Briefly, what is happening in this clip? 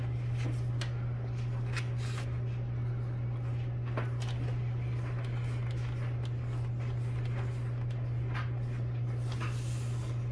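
A steady low hum.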